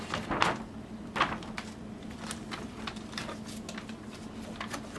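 Rustling and scattered crackles of a large glossy paper poster being handled and moved aside, over a faint steady hum.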